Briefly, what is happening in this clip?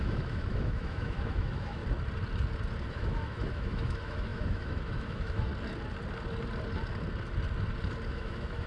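A moving vehicle running steadily: a low rumble with a faint engine hum.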